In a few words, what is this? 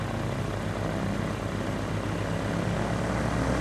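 microlight engine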